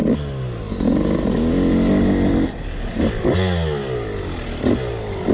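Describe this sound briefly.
2004 Yamaha YZ250's single-cylinder two-stroke engine under load, its revs climbing and falling over and over as the bike is ridden hard on a dirt trail.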